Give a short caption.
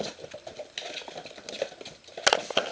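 Siberian husky puppies scampering and tussling on a hard floor.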